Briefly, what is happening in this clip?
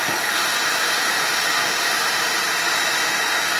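Electric heat gun running steadily with an even rush of air, blowing hot air onto a can-type filter capacitor to soften the glue under its cardboard sleeve.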